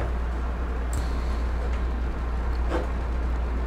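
A few faint computer mouse clicks spread out over a low steady hum.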